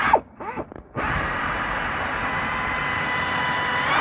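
Power tool motor spinning a deep socket on a long extension to undo a hydraulic brake booster mounting nut behind the brake pedal. It starts abruptly about a second in after two short noises, runs steadily, and rises a little in pitch near the end.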